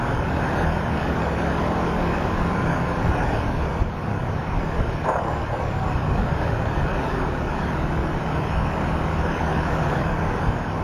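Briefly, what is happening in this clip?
Steady wind rush on an action camera's microphone during a motorcycle ride, with the motorcycle's engine and the surrounding road traffic mixed in underneath.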